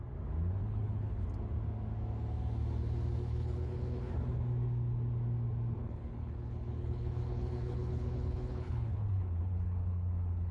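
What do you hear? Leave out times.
Nissan Skyline GT-R's RB26DETT twin-turbo straight-six heard from inside the cabin, pulling through the gears on a back-road drive. Its note drops and climbs again at several gear changes.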